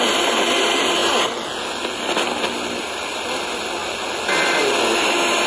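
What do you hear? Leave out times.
FM radio receiver tuned to 89.7 MHz giving out a steady hiss of static, with faint speech underneath.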